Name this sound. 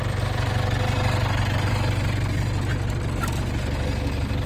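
tractor engine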